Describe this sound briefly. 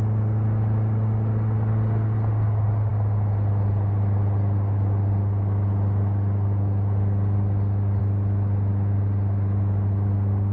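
Car engine running steadily under way, a loud low drone over road and wind noise.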